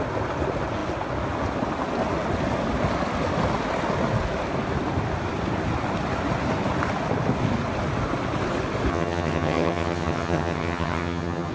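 Steady rushing noise, a little louder through the middle and easing off near the end.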